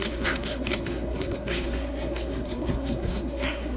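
Fillet knife cutting along the backbone of a black drum, the blade giving faint, irregular clicks and scrapes as it slides over the bones.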